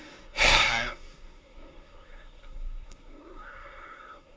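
A cat meowing twice: a short faint meow about two seconds in, then a longer, steadier meow about three and a half seconds in. A loud, brief breathy rush of noise comes about half a second in.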